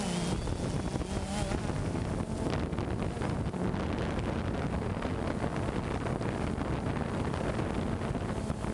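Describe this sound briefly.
DJI Phantom 2 quadcopter's motors and propellers humming steadily, heard from the camera slung beneath it, with wind buffeting the microphone.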